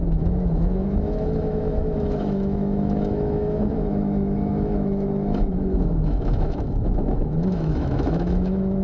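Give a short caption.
Mercedes-Benz 190E 2.5-16V rally car's 16-valve four-cylinder engine heard from inside the cabin under full-throttle driving on a gravel stage. The revs climb and drop again and again with gear changes and lifts between corners.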